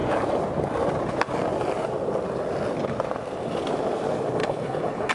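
Skateboard wheels rolling steadily over concrete paving, with a few sharp clicks; the clearest click comes near the end.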